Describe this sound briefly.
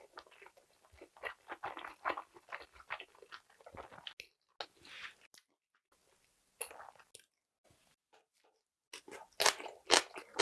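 Close-miked biting into and chewing of a whole Korean blood sausage (tong-sundae).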